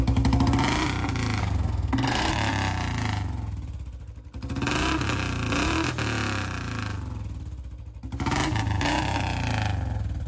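Royal Enfield Classic 350's single-cylinder engine through a C-bend pipe and long Punjab silencer, idling with an even thump and revved three times by hand. Each rev rises and then drops back to idle.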